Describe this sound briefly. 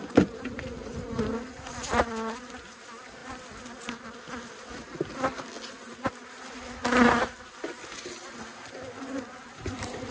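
Honeybees buzzing around an open hive: a steady hum, its pitch wavering now and then as single bees fly close past. A few sharp knocks are scattered through it.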